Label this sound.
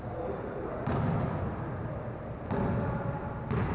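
basketball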